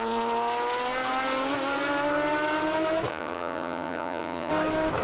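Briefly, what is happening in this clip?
Aston Martin Vantage GT race car's engine accelerating hard, its note climbing steadily through the gear.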